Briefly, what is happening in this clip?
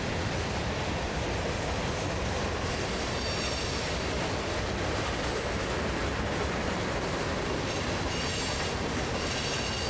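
Cars of a mixed freight train (covered hoppers and tank cars) rolling past close by, with a steady loud rumble and rattle of steel wheels on rail.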